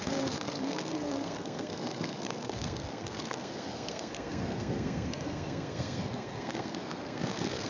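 Steady rushing beach ambience of wind and surf, with scattered small crackles.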